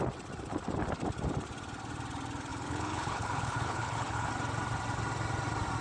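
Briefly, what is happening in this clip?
Small motorcycle engine running while riding, heard from on the bike.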